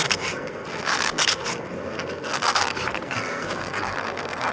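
Foam-insulated copper refrigerant lines and signal wire of a mini split scraping and rubbing as they are pulled out through a hole in the wall, in a series of irregular strokes.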